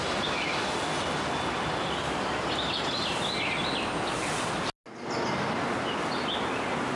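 Steady outdoor background noise with a few faint bird chirps. The sound cuts out abruptly for a moment about four and a half seconds in.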